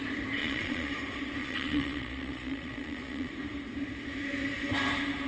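Ice rink ambience: a steady low hum fills the arena, with two sharp knocks about a second apart a little over four and a half seconds in.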